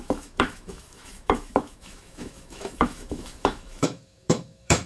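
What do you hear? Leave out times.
Kitchen utensils knocking and clinking.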